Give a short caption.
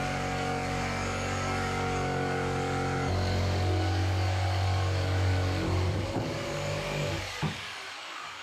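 Corded jigsaw cutting a hatch hole through a boat's floor.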